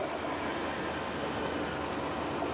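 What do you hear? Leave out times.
Red 'vareo' diesel multiple unit (Alstom Coradia LINT) running past along the station tracks.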